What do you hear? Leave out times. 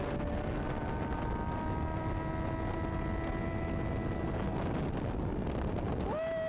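Sport motorcycle's inline-four engine heard while riding, its pitch rising and falling as the rider accelerates and slows through the bends.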